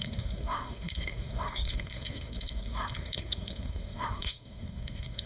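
Small clicks and taps of a Hot Wheels die-cast car's metal body and plastic base being handled and fitted back together in the fingers, with one sharp click late on.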